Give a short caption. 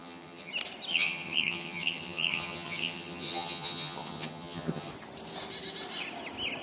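Wild songbirds chirping, with runs of short repeated chirps and a few quick trills, and several sharp clicks.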